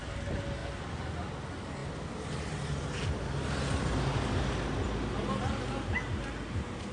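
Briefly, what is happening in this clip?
A vehicle engine idling under a steady low rumble of traffic noise, with faint voices in the background.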